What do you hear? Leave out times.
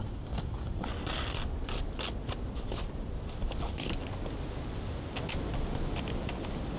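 Small metal parts clicking and clinking as the bolts and nuts of a stove-jack's metal flange ring are fitted and hand-tightened through the canvas tent wall: clusters of sharp clicks with a brief metallic ring in between.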